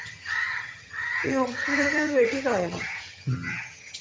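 Crow cawing several times outdoors, with a person speaking quietly in between.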